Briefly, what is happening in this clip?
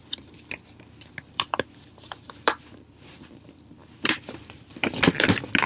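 Glossy paper catalogue being handled and its pages turned: three spells of rustling and crinkling.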